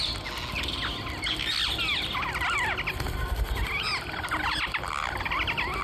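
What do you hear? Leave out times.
A flock of rose-ringed (Indian ring-necked) parakeets chattering, with many short chirps and calls overlapping.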